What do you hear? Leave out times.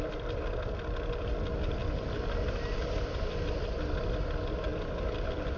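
Steady wind rush and rumble on the microphone of a bicycle-mounted camera as the bicycle is ridden along the road.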